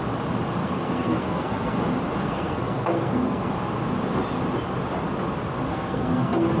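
Steady din of a fruit bin dumper and flume line: conveyor machinery running and water churning in the flume tanks. Two sharp clunks, about three seconds in and again about six and a half seconds in, the second with a short ringing tone.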